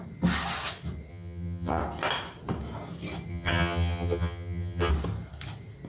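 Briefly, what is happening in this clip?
Wooden rolling pin rolling out dough on a stainless steel sink top, with a scraping rub and about five sharp knocks and thuds as the pin strikes the metal.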